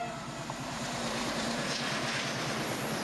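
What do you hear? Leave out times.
ALCO WDM-3A diesel locomotive running with an express train.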